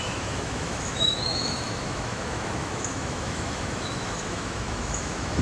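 Steady street traffic noise from a busy intersection, with a brief high squeal about a second in and a few low thumps near the end.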